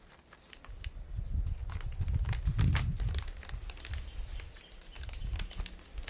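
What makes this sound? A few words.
packaging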